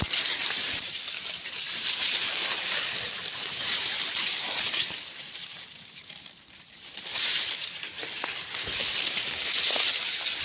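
Dry grass stalks and leaf litter rustling and crackling as someone pushes through on foot, easing off briefly a little past the middle. A dull thump sounds near the end.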